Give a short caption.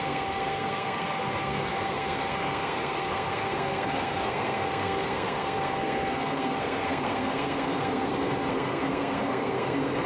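Distant Rhaetian Railway electric train, led by an ABe 8/12 Allegra unit, running along the valley.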